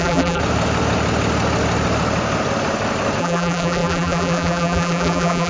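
Chevrolet 4.2-litre inline-six engine idling steadily and a little unevenly, with a constant misfire on cylinder number two.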